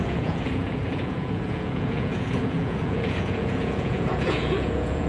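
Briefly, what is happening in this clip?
Cabin noise inside a moving Batik Solo Trans city bus.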